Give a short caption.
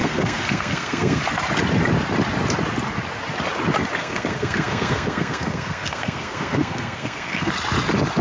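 Wind buffeting the microphone over choppy sea water sloshing and slapping, in uneven gusts and splashes.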